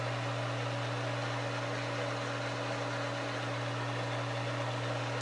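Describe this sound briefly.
Frankford Arsenal Case Trim and Prep Center's electric motor running steadily as brass cases are held to its spinning trim and prep tools.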